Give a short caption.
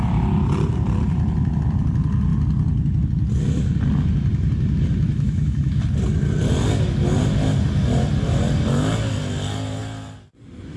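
ATV (quad bike) engines revving hard and rising and falling in pitch as the quads churn through deep mud.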